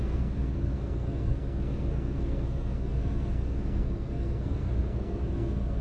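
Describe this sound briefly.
Car ferry's engines droning steadily, a low rumble with a humming tone over it.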